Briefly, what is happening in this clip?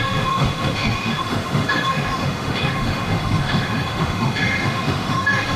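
Pere Marquette 1225, a Lima 2-8-4 steam locomotive, approaching with its train.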